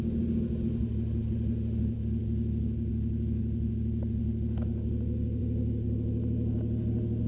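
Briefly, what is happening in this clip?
Turbocharged Toyota 1JZ VVTi inline-six, swapped into a Nissan 240SX, heard from inside the cabin. It runs steadily.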